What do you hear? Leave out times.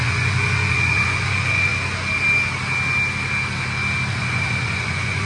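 Ford 6.0 L Power Stroke V8 turbo-diesel idling steadily, with a deep engine rumble under a steady high-pitched turbo whistle. The loud whistle comes from a 10-blade turbo swapped in from a 2003 F-250.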